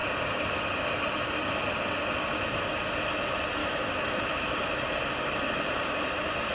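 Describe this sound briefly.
Voxelab Aquila 3D printer's noisy cooling fan running with a steady hiss.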